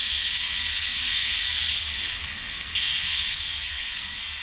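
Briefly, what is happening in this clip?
Wind rushing over the microphone in flight under a speedwing: steady low buffeting with a hiss on top.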